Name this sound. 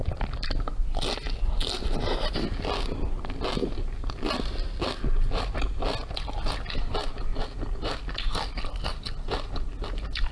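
chewing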